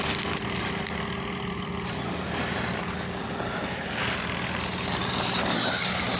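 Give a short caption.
Brushless-motor RC monster truck driving in full-throttle bursts on loose gravel: a short rising electric whine with the tyres spraying stones, several times, between quieter stretches.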